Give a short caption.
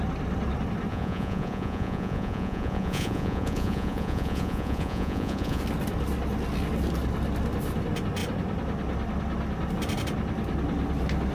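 Scania R730's V8 diesel engine running steadily, heard from inside the truck's cab, with a few faint clicks.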